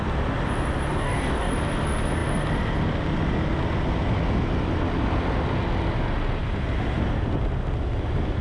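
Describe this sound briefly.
Steady rush of wind and road noise from a motorbike being ridden along a road, with the engine's low hum underneath.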